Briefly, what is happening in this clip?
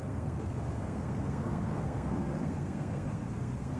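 Steady rumble of road traffic, cars passing along a multi-lane boulevard, as a low continuous noise without distinct events.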